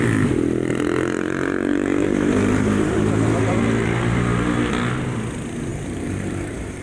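A motor vehicle's engine passing close by on the street, its pitch shifting as it accelerates, then fading away over the last couple of seconds.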